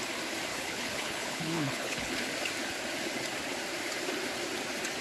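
Steady hiss of heavy rain falling. About one and a half seconds in, a person gives one short low vocal sound.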